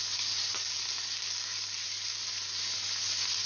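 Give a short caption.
Ground beef sizzling as it fries in oil in a nonstick frying pan with garlic and spring onion, a steady hiss throughout.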